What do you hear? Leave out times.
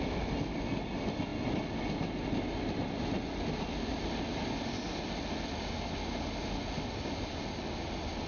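Dv12 diesel-hydraulic locomotives running past, their SACM MGO V16 four-stroke diesel engines working, with wheels rolling on the rails.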